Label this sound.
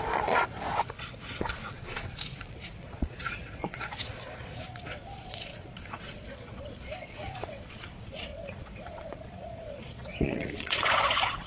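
bait mixing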